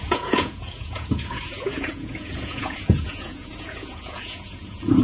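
Kitchen tap running into a sink while a mixing bowl is washed, with a few short knocks of the bowl among the running water.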